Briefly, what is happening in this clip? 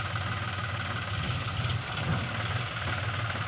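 Tractor diesel engine running at a steady speed while the hydraulic tipping trolley is raised to dump its load of mud. A steady high-pitched whine runs alongside it.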